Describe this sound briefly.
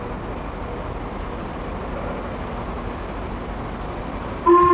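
Steady rumble of the station.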